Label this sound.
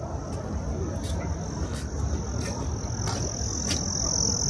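insects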